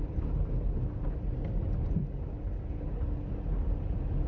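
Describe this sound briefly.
Vehicle engine running steadily with low road rumble while driving slowly on a rough dirt track, with scattered knocks from bumps and ruts.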